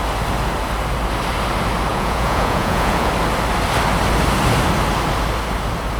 Jialu, Fangshan Township, Pingtung County - Late night at the seaside
Sound of the waves, Late night at the seaside
Zoom H2n MS+XY